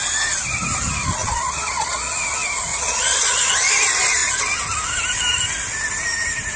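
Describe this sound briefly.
Small electric drive motor and gearbox of a Bwine Q111 RC tracked crawler whining as it drives, the pitch rising and falling with the throttle.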